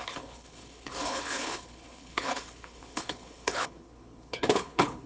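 Scraping as diced bell peppers are pushed off a plastic cutting board with a knife into a frying pan and moved about: one longer rasping scrape, then several short scrapes. The sound cuts off suddenly near the end.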